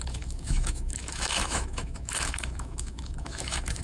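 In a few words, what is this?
slime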